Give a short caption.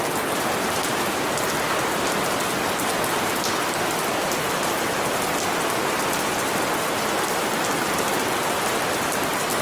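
Light rain falling steadily: an even hiss with scattered ticks of single drops landing close by.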